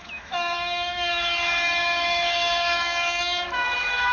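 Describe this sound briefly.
Indian Railways WAP7 electric locomotive hauling a Rajdhani Express at speed, sounding its multi-tone air horn in long blasts as it approaches.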